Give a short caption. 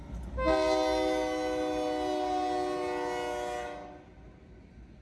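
Diesel freight locomotive's multi-chime air horn blowing a long blast, another long blast, a short one and a final long one, the pattern of a grade-crossing signal. A low engine rumble runs underneath. After the last blast the loaded ballast hopper cars rumble past on the rails.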